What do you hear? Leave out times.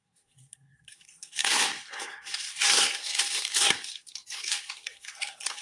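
Foam packing wrap and brown packing tape being torn and pulled off a wrapped bicycle seatpost, in irregular bursts of tearing and crinkling.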